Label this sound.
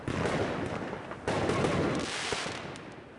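fireworks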